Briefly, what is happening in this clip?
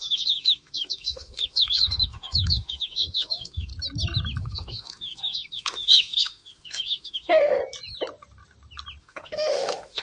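Young chicks peeping without pause in rapid, high chirps, with chickens clucking now and then over them in a few louder, lower calls.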